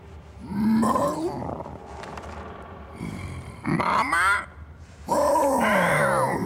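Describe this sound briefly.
Growls and grunts from a mutant snapping turtle and wolf creature, voiced for film. There are four separate calls, the third with a fast rattling trill and the last one long and falling in pitch.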